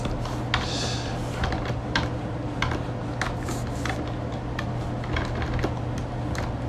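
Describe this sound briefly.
Computer keyboard being typed on in scattered, irregular clicks, about a dozen.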